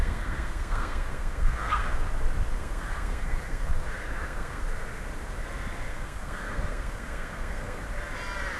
Suburb Ambience, crows and other birds
Suburban ambience with a dozen crows and other birds, at spring morning, distant traffic.
birds, crows, suburb, town